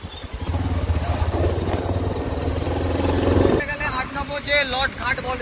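Motorbike engine running steadily while riding, a low even hum that stops abruptly a little under four seconds in; voices follow.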